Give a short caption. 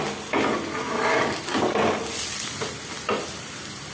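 Metal spatula scraping and knocking against a frying pan as a dosa is loosened and turned.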